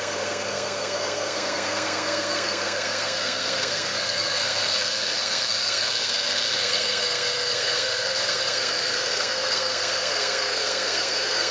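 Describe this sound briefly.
Milling machine spindle running steadily while a twist drill cuts through a steel plate.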